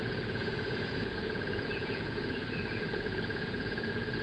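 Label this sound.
birds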